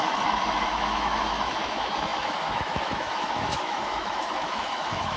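Bosch washing machine filling at the start of a hot wash: a steady hiss of water running in through the inlet valve.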